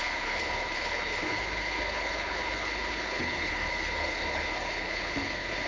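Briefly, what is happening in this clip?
Hydraulic press running with a steady pump hum while its ram lowers.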